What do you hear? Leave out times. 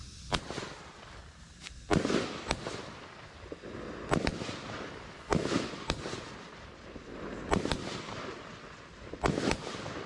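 A ground-launched firework firing a series of shots into the air.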